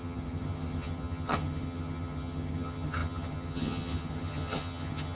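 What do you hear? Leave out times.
Honeybees buzzing steadily around a beehive, with a few sharp knocks and clicks from the hive gear being handled.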